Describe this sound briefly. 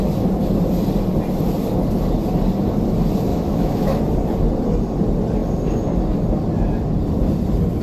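Steady low rumble of a Keisei 3500 series commuter train running, heard from inside the passenger car, with a couple of brief faint clicks.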